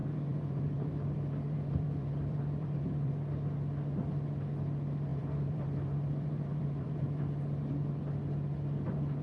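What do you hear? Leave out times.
Indesit IDC8T3 condenser tumble dryer running steadily: a constant low motor hum over the rumble of the turning drum, with a few light taps now and then.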